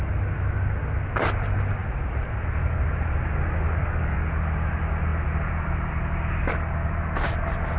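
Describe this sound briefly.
Rustling of a woven plastic sack with scattered clicks and knocks as pequi fruits are handled in it, over a steady low rumble.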